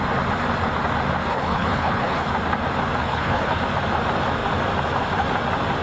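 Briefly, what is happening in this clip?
Heavy diesel earthmoving machinery running steadily, an engine with a low, even drone under a dense mechanical clatter, with a few faint clicks.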